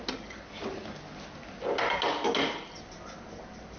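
Kitchenware clattering: a quick run of sharp clinks and knocks about two seconds in, with a few lighter clicks around them.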